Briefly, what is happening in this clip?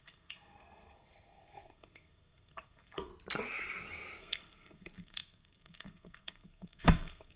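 Close-miked chewing and crunching of sticky spicy rice with crisp browned bits, with a wooden spoon scraping and knocking against the bottom of a metal frying pan.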